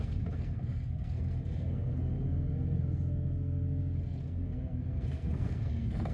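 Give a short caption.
Inside a service bus on the move: the engine runs loudly, its note climbing and dropping several times as the bus pulls through the gears. Interior rattles clatter now and then over the engine.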